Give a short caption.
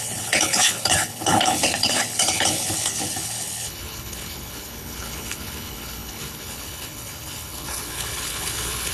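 Chopped onion and carrot sizzling in a stainless steel pot as a metal spoon stirs them, with frequent clinks and scrapes of the spoon against the pot.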